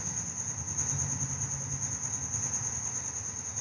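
Steady background noise of the recording: a constant high-pitched tone that pulses faintly, over a low hum and light hiss.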